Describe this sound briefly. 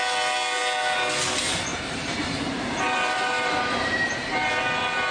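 Diesel freight locomotive's air horn sounding long blasts for a grade crossing: two long blasts.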